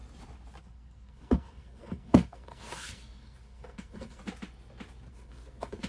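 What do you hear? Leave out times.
Light clicks and taps of things being handled on a desk.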